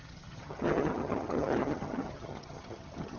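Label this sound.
thunderstorm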